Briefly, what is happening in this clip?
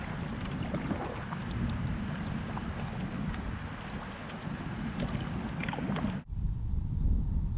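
Kayak moving down a shallow river: water lapping and splashing around the hull and paddle, with many small drips and clicks.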